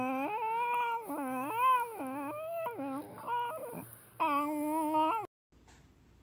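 A dog whining and yowling in about five drawn-out moans that bend up and down in pitch, the way a dog 'talks' back. The sound cuts off suddenly about five and a half seconds in.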